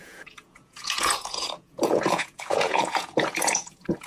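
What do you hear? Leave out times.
Close-miked gulping of a drink from a glass: a run of loud swallows.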